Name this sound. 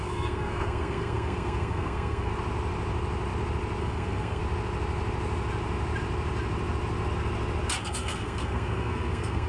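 traffic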